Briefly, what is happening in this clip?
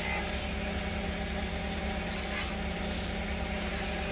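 Wood-turning lathe running with a steady motor hum while a tool scrapes against the spinning teak.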